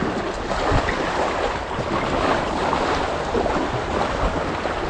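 Sea waves washing and breaking over shoreline rocks, a steady rushing, with wind buffeting the microphone.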